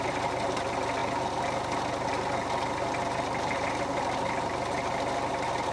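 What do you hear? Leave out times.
Volkswagen Taro 2.4 D diesel engine cranked cold without glow-plug preheating.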